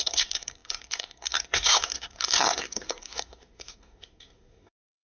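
Plastic wrapper of a football trading-card pack being torn open and crinkled by gloved hands: a rapid run of irregular crackles, loudest a little under two and a half seconds in, that stops well before the end.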